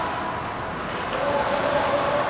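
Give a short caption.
Ice hockey play on an indoor rink: skate blades scraping and carving on the ice.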